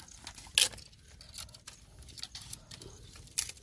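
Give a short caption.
Dry sticks and branches snapping as they are broken and laid on a small kindling fire: half a dozen sharp cracks spread through.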